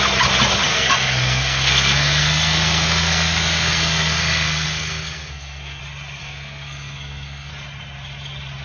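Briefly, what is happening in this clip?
Polaris Ranger diesel UTV on rubber tracks driving through snow, its engine running with the revs shifting up and down.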